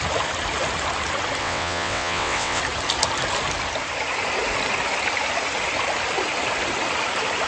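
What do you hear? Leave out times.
Shallow creek running over a rock shelf in small rapids.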